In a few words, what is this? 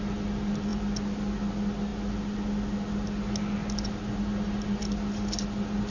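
circuit board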